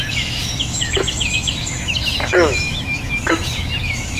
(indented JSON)
{
  "title": "Taylor Creek Trail, Toronto, ON, Canada - Taylor Creek Frogs",
  "date": "2018-05-27 05:15:00",
  "description": "Recorded by a small swampy area on the opposite side of the recreational path next to Massey Creek in the Taylor Creek park system, in East York, Toronto, Ontario, Canada. This is an excerpt from a 75 minute recording of the dawn chorus on this date.",
  "latitude": "43.70",
  "longitude": "-79.31",
  "altitude": "105",
  "timezone": "America/Toronto"
}